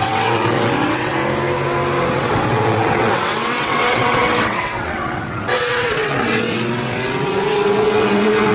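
Drift car engines revving hard through slides, their pitch rising and falling, over the squeal of spinning tyres. The sound changes abruptly about five and a half seconds in.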